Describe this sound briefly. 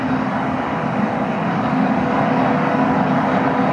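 WAP-7 electric locomotive approaching with its express train, its running noise growing steadily louder as it nears.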